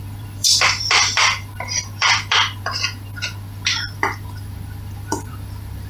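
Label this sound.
spoon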